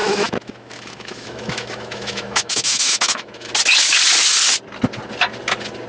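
Warrior palm detail sander running against wood, switching off within the first second. After it come light knocks and two loud bursts of hiss, the second longer than the first.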